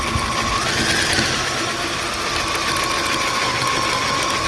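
Electric drill running with a 5/8-inch wood spade bit, boring a hole through a plastic coolant expansion tank. Its motor gives a steady whine that rises briefly about a second in.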